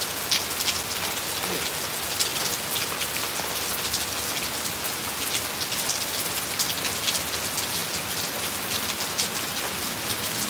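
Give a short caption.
Steady rain falling: a continuous even hiss with many individual drops ticking through it.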